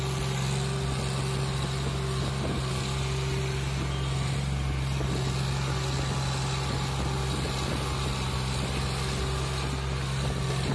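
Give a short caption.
John Deere 5036 D tractor's three-cylinder diesel engine running steadily under load as it hauls a loaded trolley.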